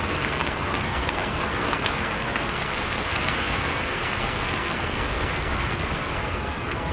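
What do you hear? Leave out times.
Steady rain falling on a sheet-metal roof: an even hiss of many drops, with scattered sharper single taps and a low rumble underneath.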